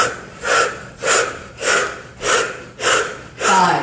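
Forceful rhythmic exhalations, about seven puffs in four seconds, as in the kapalbhati breathing exercise of a Bikram yoga class. Near the end the puffs take on a voiced tone.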